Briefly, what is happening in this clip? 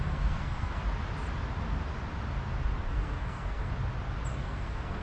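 Steady wind through trees, a continuous hiss of moving air over a low rumble, with a few faint, very short high-pitched chirps scattered through it.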